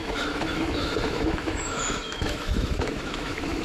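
Giant Trance E+2 electric mountain bike ridden over a dirt trail: the motor's steady whine with rattles and knocks from the bike over rough ground, two sharper knocks about two and a half and three seconds in.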